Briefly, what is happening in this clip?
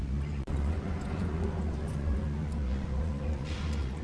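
A steady low rumble.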